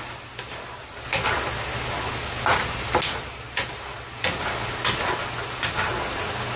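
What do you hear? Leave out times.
Wooden spatula stirring peanuts in a frying pan of oil: irregular light clicks and taps of the spatula and nuts knocking against the pan.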